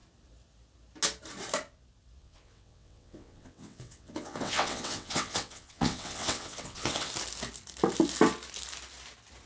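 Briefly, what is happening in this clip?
Plastic shrink-wrap crinkling and tearing as it comes off a metal trading-card tin, with a few sharp knocks of the tin and its lid.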